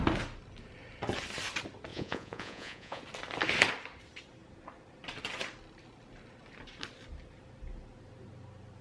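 Cardboard box handled and set down on a table with a sharp knock just after the start, then paper rustling and sliding in irregular bursts as sheets are handled and tucked into the top of the box, growing quieter toward the end.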